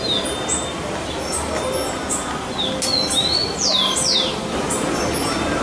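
Birds chirping and calling: short high chirps throughout, with a few falling whistled calls around three to four seconds in. A sharp click sounds about three seconds in.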